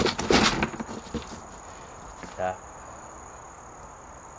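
Hard plastic clatter and knocks in the first second as the hinged lid of a plastic grain bin is handled and shut, then a short call about halfway through. A steady high-pitched insect drone runs underneath.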